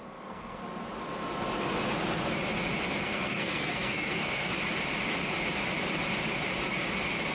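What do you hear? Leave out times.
Tokaido Shinkansen N700-series bullet train passing through a station at high speed without stopping.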